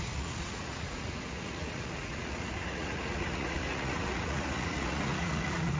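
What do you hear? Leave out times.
Traffic hiss of tyres on a wet road.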